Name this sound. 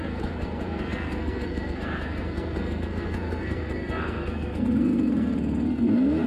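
dirt bike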